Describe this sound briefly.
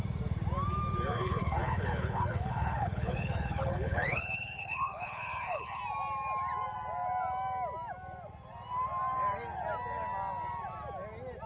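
Roadside crowd cheering and shouting as a motorcade of police motorcycles and vehicles passes.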